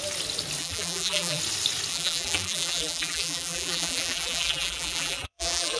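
Breaded chicken drumsticks deep-frying in hot oil in a pan: a steady, dense crackling sizzle of many small pops. The sound drops out for a moment about five seconds in.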